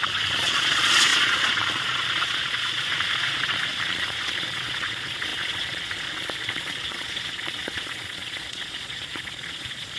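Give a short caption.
Fish frying in hot oil in a wok, a steady sizzle.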